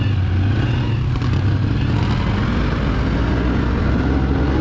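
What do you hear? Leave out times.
Can-Am ATV engine running steadily while riding.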